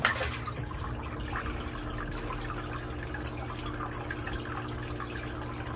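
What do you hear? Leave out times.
Water trickling steadily from a small filter spout into a shallow pond, over a low steady hum.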